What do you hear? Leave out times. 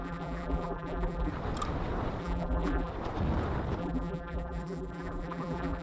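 Wind rushing over the action camera's microphone as a Cube Stereo full-suspension mountain bike descends a dry dirt singletrack, with the rumble of the tyres and scattered knocks and rattles of the bike over rough ground.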